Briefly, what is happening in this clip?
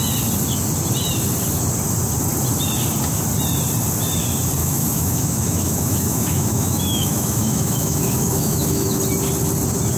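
Outdoor ambience: wind rumbling on the microphone under a steady high hiss, with many short bird chirps scattered throughout.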